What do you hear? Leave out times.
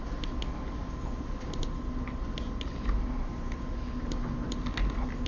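Irregular, scattered clicks of a computer keyboard and mouse as someone works at a computer, over a faint steady electrical hum.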